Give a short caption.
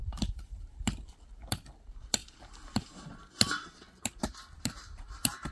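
Irregular clicks and knocks.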